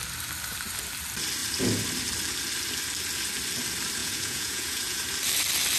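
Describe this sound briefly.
Food sizzling and frying in a hot pan.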